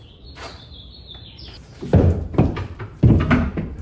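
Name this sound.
EV charger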